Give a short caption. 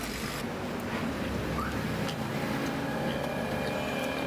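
Steady street noise: road traffic with a low rumble.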